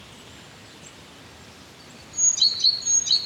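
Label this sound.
songbird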